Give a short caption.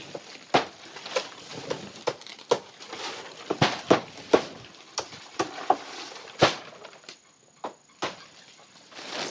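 Irregular sharp knocks of a blade chopping through fan-palm leaf stalks.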